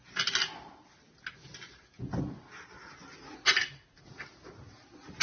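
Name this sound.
caulking gun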